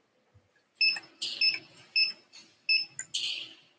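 A high-pitched ding repeated four times, a little over half a second apart, over faint shuffling, followed by a brief rustle near the end.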